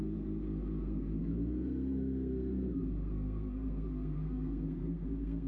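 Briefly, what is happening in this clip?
Honda CBR1000RR inline-four through an Arrow aftermarket exhaust, idling steadily.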